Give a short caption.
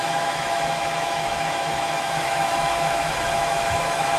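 Dell PowerEdge R710 rack server running through its power-on self-test: a steady whir from its cooling fans, with a few constant tones in it.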